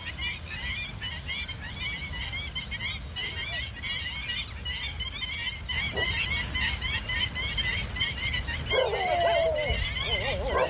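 Rapid, continuous high chirping of small birds over a low rumble. About eight and a half seconds in, a louder wavering animal call falls in pitch and comes again just before the end.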